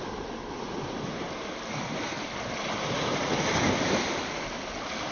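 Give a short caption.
Small lake waves lapping and washing over flat rock ledges at the water's edge.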